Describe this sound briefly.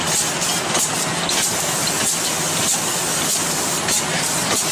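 Automatic rotary capping machine running steadily: an even mechanical hiss with a low hum underneath and faint scattered clicks.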